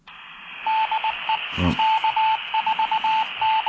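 Handheld amateur radio receiving a 2 m repeater: a hiss opens about a quarter-second in, then the repeater's tone sounds over it, keyed on and off in a string of short and long beeps. A brief low thump comes about two seconds in.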